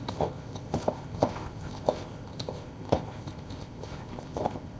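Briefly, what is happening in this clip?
Toasted bread cubes being tossed by hand in a mixing bowl: irregular dry clicks and taps as the oil-coated toast pieces knock against each other and the bowl.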